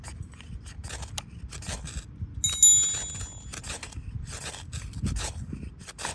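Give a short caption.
Ferro rod struck again and again over tinder in a steel wood-gas camp stove.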